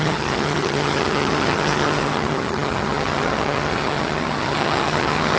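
Small waves breaking and washing up on a sandy beach: a steady rush of surf.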